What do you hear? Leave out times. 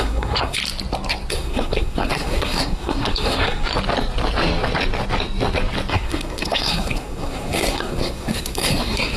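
Close-miked chewing of dumplings dipped in sauce: a dense, irregular run of small mouth clicks and smacks.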